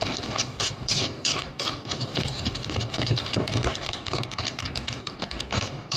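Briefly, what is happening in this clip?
Wire balloon whisk beating egg whites by hand in a stainless steel bowl, the wires clicking rapidly and steadily against the metal.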